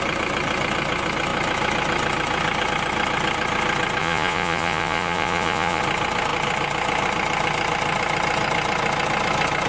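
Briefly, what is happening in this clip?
An engine idling steadily, with no change in pitch or speed.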